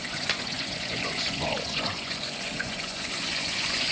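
Fish frying in a pan of hot oil on a propane camp stove: a steady sizzling hiss that grows a little louder near the end. A few light clicks of metal tongs against the pot.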